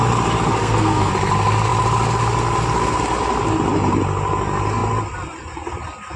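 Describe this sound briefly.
Heavy diesel engines running.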